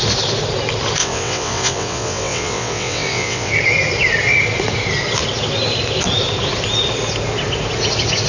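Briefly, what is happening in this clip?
Small birds singing and chirping in quick warbling phrases, with a dozen or so sharp clicks scattered through. A faint steady low hum runs underneath.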